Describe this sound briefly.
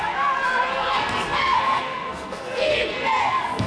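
Live basketball play on a hardwood court: the ball bouncing and thudding, under continual shouts and chatter from players and spectators.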